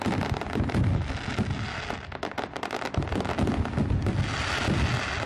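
Fireworks going off in a loud, dense barrage: many sharp cracks and crackles in quick succession over deep booms, with no break.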